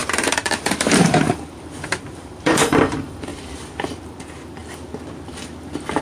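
Cut bell pepper pieces dropping into a pot of stew with a quick flurry of clattering, then a spatula knocking sharply on the pan twice about three seconds in, followed by light scattered taps as it stirs.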